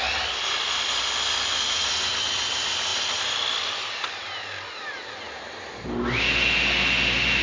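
A miter saw's motor spins up and runs steadily, then winds down about three and a half seconds in. About five and a half seconds in, a SawStop table saw's motor starts, rises to speed and runs steadily.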